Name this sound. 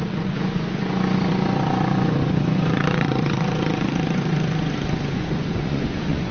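engine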